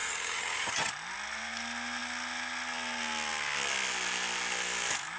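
Dremel rotary tool with a cutoff wheel grinding through a carbon-fibre tube at low speed. A motor whine runs over a gritty grinding hiss; its pitch rises about a second in, sags slightly as the wheel bites, and dips and recovers near the end.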